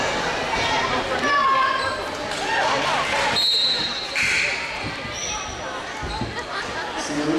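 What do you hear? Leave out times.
Basketball bouncing on a hardwood gym floor, with spectators' voices throughout, echoing in a large hall.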